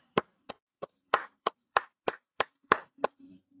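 One person clapping hands in a steady rhythm, about three sharp claps a second.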